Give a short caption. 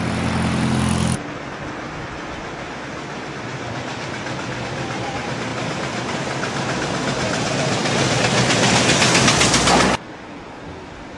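Old car engines passing close by one after another, each with a rapid, even beat that grows louder as the car approaches. The sound breaks off abruptly several times, and a deeper, lumpier engine note comes between the cuts.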